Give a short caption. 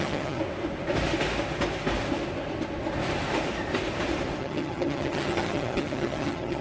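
Coromandel Express passenger train running along the track, heard from on board: a steady loud rumble of the coaches with frequent irregular clickety-clack of the wheels over rail joints.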